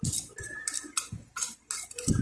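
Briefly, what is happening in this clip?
Plastic spoon scraping and tapping against a small ceramic bowl, a quick run of light clicks and scrapes as crushed garlic is scraped out onto a plate, with a few duller knocks.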